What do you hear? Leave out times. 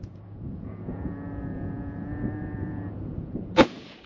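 Rifle fired from beside a parked ute.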